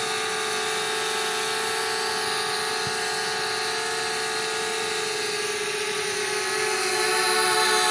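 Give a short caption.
Small foldable quadcopter (Flitt selfie drone) in flight, its propellers and motors giving a steady high buzz of several tones.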